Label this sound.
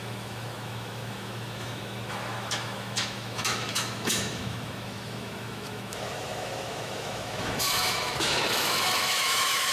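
power tool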